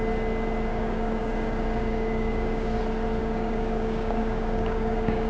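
Elegoo Mars 5 Ultra resin printer's Z-axis stepper motor lowering the build plate toward the resin vat at the start of a print: a faint, steady whine, with one faint click near the end.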